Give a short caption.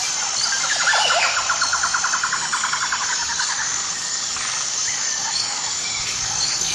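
Several wild birds calling: chirps and rapid trills.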